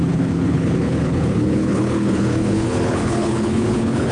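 Turbocharged Nissan 240SX drift car's engine running at low revs as the car pulls slowly past, a loud steady exhaust drone whose pitch steps up slightly about one and a half seconds in.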